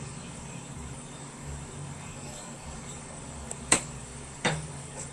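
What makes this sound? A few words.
bottle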